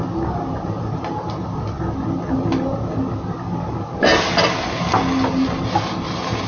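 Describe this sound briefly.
Steel ladle stirring and scraping coriander seeds, dried red chillies and coconut pieces as they dry-roast in an aluminium pot.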